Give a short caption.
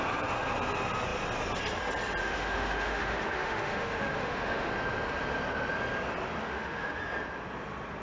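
Road traffic at a city intersection heard from a bicycle.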